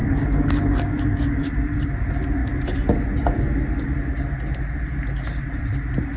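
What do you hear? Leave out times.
Handling noise from a Parker 61 fountain pen being put together.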